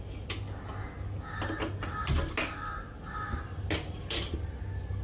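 Gas stove knob being turned and its igniter clicking to light the burner: sharp clicks in two pairs, about one and a half seconds in and again about three and a half seconds in, over a faint steady hum.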